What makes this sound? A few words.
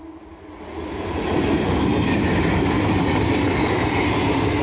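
train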